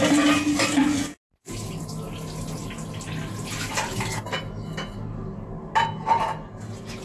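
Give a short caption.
Metal puja vessels of steel and brass clinking and scraping against each other and the floor, with water splashing from a tap.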